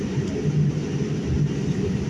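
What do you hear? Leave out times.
Jet airliner cabin noise during taxi: a steady low rumble heard from inside the cabin at a window seat.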